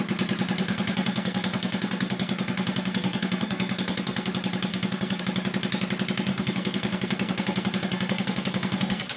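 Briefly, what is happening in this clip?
Small single-cylinder mini bike engine fed by a 32mm Mikuni carburetor, catching and running steadily at a fast idle.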